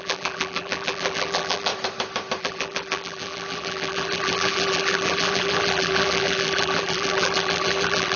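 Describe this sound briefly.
A 75 kg belt-driven power hammer pounding red-hot steel in rapid, even blows over a steady hum, easing off briefly a couple of times.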